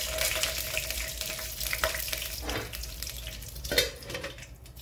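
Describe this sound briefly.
Whole spices (black cumin, bay leaves, cinnamon, cloves, cardamom) sizzling as they drop into hot ghee and oil in an aluminium pot.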